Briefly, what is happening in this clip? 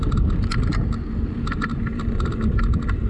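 Bicycle ride: a steady low rumble of tyres and moving air, with frequent small rattling clicks from the bike over the ground.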